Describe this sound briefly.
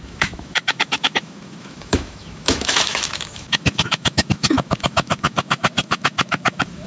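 Sharp wooden knocks as forked wooden stakes are pounded into the ground with a wooden club.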